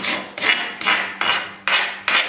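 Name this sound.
spoon scraping mortar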